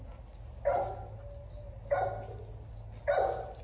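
A dog barking three times, evenly spaced a little over a second apart.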